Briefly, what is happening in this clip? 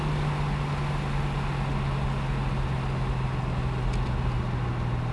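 Turbocharged BMW M50 straight-six in an E30, heard from inside the cabin: its note falls slowly as the revs come down.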